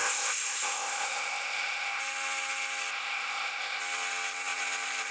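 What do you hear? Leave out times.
Milling machine with an insert face mill taking a cleanup pass on a piece of scrap steel.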